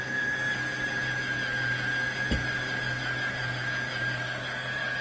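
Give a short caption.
Electric stand mixer running, kneading flour, salt and hot water into roti dough in a stainless steel bowl: a steady motor hum with a high whine that drops slowly in pitch. Three sharp knocks come through along the way.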